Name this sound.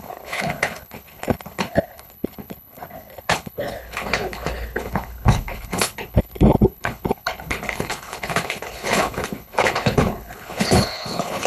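plastic wrapping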